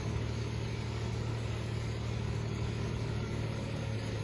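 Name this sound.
diesel engine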